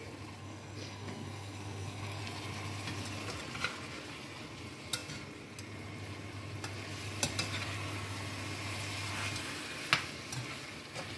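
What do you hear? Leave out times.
Chicken pieces sizzling in a nonstick frying pan as they cook in their own released juices, stirred with a metal spatula whose scrapes and taps on the pan come as scattered sharp clicks.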